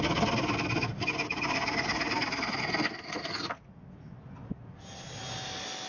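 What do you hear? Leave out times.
Small disc sander running with a steady whine while a padauk wood knife handle is pressed against the sanding disc in about five separate passes. The whine dips slightly in pitch under load.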